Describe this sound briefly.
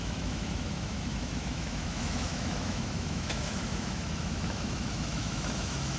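Engines of a slow line of show cars, hot rods and a pickup truck rolling past at low speed, a steady low engine rumble.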